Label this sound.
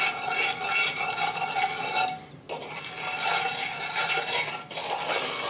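stirring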